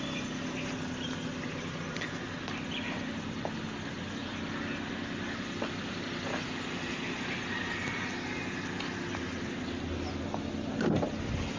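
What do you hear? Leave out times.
A steady low mechanical hum throughout.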